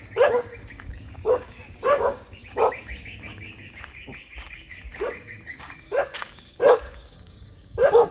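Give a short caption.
Dogs barking at strangers to guard their house: short, sharp barks, sometimes one at a time and sometimes in quick runs, with brief pauses between.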